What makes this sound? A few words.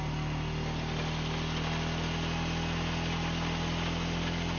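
ATV engine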